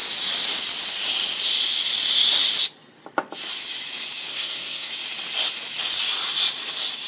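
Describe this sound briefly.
Can of compressed air duster spraying onto an iPhone 5 logic board, blowing rubbing alcohol out from under its shields.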